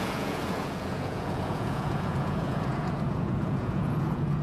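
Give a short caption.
Steady engine and road noise of a taxi heard from inside its cabin, with a low hum under a rush of tyre noise.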